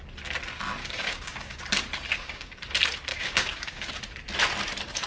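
Wrapping paper being torn and crumpled off a gift box. It comes as irregular crackling rips, with louder tears about two, three and four and a half seconds in.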